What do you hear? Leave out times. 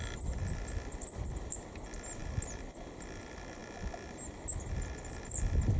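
Goldcrest calling: many short, very high, thin notes scattered irregularly, over a low rumble.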